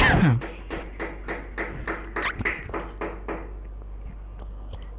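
A rapid series of knocks, about three to four a second, that stops about three seconds in. Two much louder bangs come about half a second apart near the start, all over a steady electrical hum.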